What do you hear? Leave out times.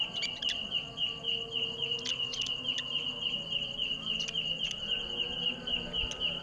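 Belalang kecek (walang kecek) katydid calling: a very loud, high, rapidly pulsing chirp that keeps an even rhythm throughout.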